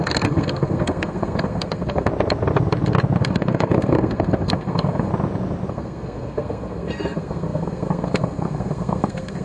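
Distant roar of a climbing Falcon 9 rocket's first stage (nine Merlin engines): a deep rumble with dense crackling, easing off a little about halfway through.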